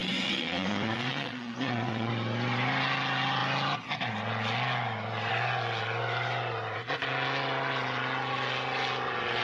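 A 4x4's engine held at high revs under heavy load as it drives up a sand dune, a steady loud drone with brief drops about one and a half, four and seven seconds in.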